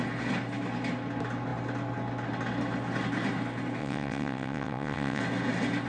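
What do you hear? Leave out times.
Benchtop drill press motor running steadily with a constant hum while the twist bit is fed down into a pine strip, boring a row of holes.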